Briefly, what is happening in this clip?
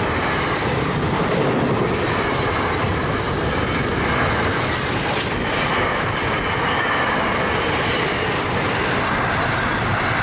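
Pacific National intermodal freight train's container wagons rolling past close by, a steady loud noise of wheels on rail.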